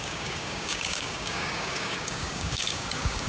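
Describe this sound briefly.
Large kitchen knife cutting into the tough rind of a pomegranate: a few faint, crisp cuts and crackles.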